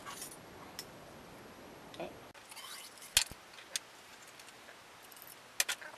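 Scattered sharp metallic clicks and knocks with a little rubbing: a silencer tube, cleaning rod and small metal parts being handled on a wooden workbench. The loudest click comes about three seconds in.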